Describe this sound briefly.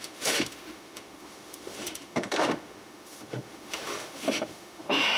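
Scattered clicks, taps and knocks of hands and a small tool working on an opened toaster's wiring and loose circuit board.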